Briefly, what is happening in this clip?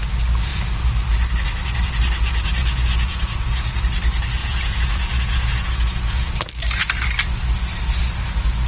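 Colored pencils scratching and rubbing on sketchbook paper in steady shading strokes, with light clicks of wooden pencils knocking together as they are swapped in the hand.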